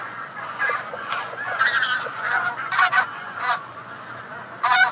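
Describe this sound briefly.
A flock of taiga bean geese calling: many overlapping honks.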